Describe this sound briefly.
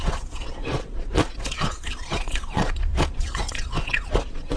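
Ice coated in matcha green tea being bitten and chewed close to a clip-on microphone: many sharp crunches in quick, irregular succession.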